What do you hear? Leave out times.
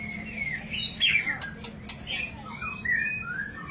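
White-rumped shama (murai batu) singing.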